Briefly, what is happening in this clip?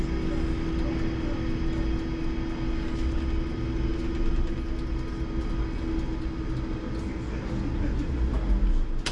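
IMC Hess Lightram 19 DC trolleybus heard from the driver's cab while driving: a steady electric hum over continuous road and tyre rumble, with a few light clicks and rattles.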